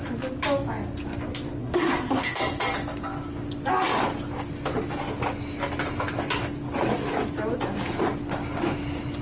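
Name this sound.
voices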